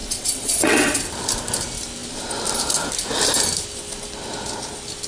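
Loose bicycle spokes clinking and jangling against one another and the hub as they are worked out of a rear hub's flange, with many small sharp metallic clicks and a couple of brief louder knocks.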